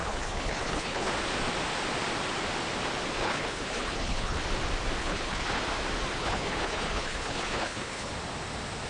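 Steady rushing of Multnomah Falls, a dense, even noise of falling water that drops a little in level about seven and a half seconds in.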